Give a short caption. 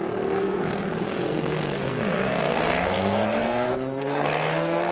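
Racing motorcycle engines, among them a Cagiva V592 two-stroke GP bike and a Ducati Desmosedici GP6 V4, revving hard through the gears as they pull away.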